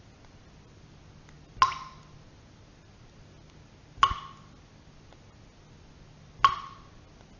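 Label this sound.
sound effect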